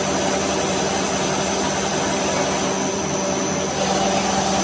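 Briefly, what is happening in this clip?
Plastic extruder running: a steady machine hum with a constant low tone over a rushing noise.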